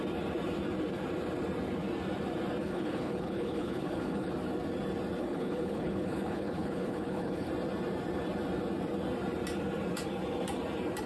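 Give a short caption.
Hand-held propane torch burning steadily as it heats a nail.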